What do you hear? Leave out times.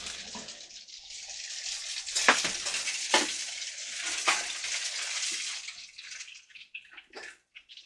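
Olive oil sizzling on a foil-lined baking tray of roasted butternut squash halves, just out of a hot oven, with a few sharp knocks as the tray is pulled out and set down.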